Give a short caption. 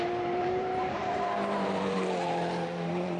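Racing car engine at high revs, loud and pitched, its note sliding slowly lower as it runs away down the track.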